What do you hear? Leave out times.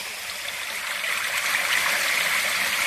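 Steady rushing of a creek's flowing water.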